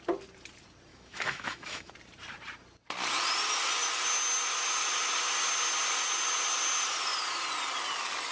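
A 600-watt corded DeWalt drill with a few handling clicks, then about three seconds in its motor spins up to a steady high whine. It runs for about four seconds and then winds down when the trigger is released. It is running as a test load on an off-grid pure sine wave inverter, and it runs smoothly.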